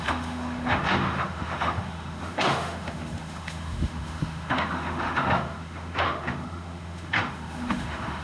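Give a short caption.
Cat 315C excavator's diesel engine running steadily under load as its bucket pushes into the base of a tree, with sharp cracks and snaps of breaking wood and brush at irregular intervals.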